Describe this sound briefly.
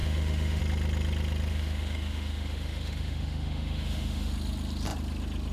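Takeuchi TB016 mini excavator's diesel engine running at raised revs.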